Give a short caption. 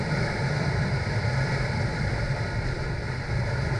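Motorcycle engine running steadily at cruising speed, mixed with wind and road noise as heard from the rider's position on the moving bike.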